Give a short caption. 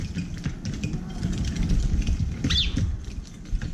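A flock of Eurasian tree sparrows feeding at a metal seed tray: wing flutters as birds land and take off, and many quick clicks of beaks pecking sunflower seeds against the metal.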